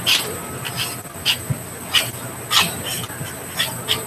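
A pen or marker writing: five or six short strokes, spaced irregularly, over faint room hiss.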